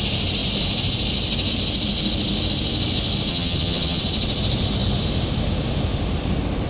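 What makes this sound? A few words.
cicada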